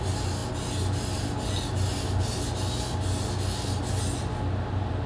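A steel knife blade is pushed in quick, even strokes across a water-wetted whetstone, scraping at about three strokes a second. The strokes stop about four and a half seconds in.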